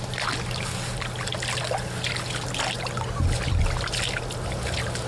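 Light splashing and trickling of water as a small carp is released by hand into the river at the reed edge, with a soft low thump about three and a half seconds in, over a steady low hum.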